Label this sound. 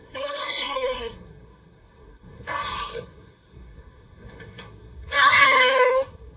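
cat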